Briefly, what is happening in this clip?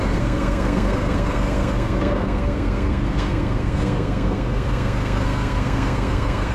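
Heavy truck's diesel engine idling steadily, an even low hum.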